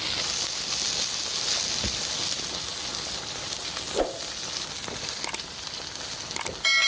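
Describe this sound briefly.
Steady hissing and crackling of molten lava cooling and smoking over a foil-wrapped fish, with a few soft knocks.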